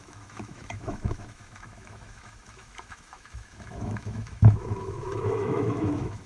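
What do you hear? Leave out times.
Underwater sound picked up through a camera housing on a speargun: irregular low thuds, knocks and sharp clicks as the gun and diver move.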